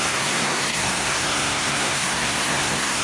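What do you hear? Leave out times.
Kūya Falls, a waterfall pouring onto rocks, heard from close below as a steady rushing hiss of falling water.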